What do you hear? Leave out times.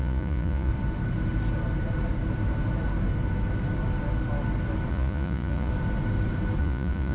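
Boeing 757 cabin noise while taxiing: a steady low rumble from the jet engines at idle, with several constant high tones running through it.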